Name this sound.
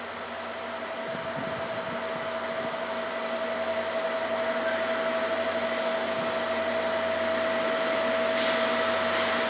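diesel locomotive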